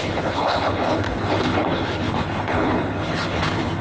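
Chalk scratching on a chalkboard as a word is written, in short faint strokes, with one sharper tap of the chalk against the board about two seconds in.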